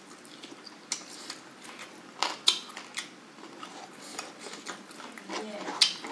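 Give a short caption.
Close-up eating sounds of someone chewing grilled chicken: irregular wet smacks and short clicks, all the way through. The chicken is tough.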